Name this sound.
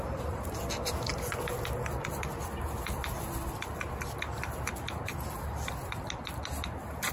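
puppy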